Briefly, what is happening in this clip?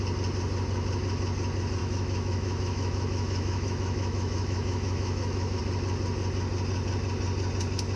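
Alstom diesel-electric locomotive 4226 idling steadily, a low, even engine hum that holds throughout.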